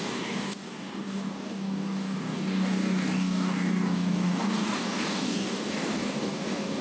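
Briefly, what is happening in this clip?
Road traffic at a railway level crossing: small motorcycle engines running and passing continuously, with no crossing alarm sounding.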